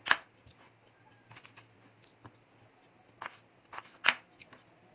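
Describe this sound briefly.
Kitchen knife cutting raw potatoes into large wedges on a wooden chopping board.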